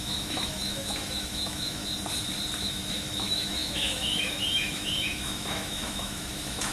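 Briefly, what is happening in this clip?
Crickets chirping in a steady, pulsing high trill.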